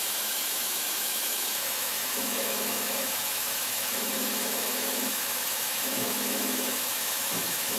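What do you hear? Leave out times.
Belt grinder running with a small metal knife-handle fitting held against the belt: a loud, steady grinding hiss.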